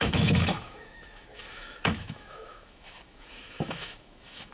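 Heavy wooden thumps and knocks from a hand-hewn log being handled on the log wall. A loud cluster of thumps comes near the start, a single sharp knock about two seconds in, and a lighter knock near the end.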